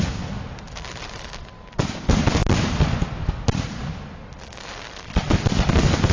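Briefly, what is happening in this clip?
Aerial firework shells bursting in rapid volleys.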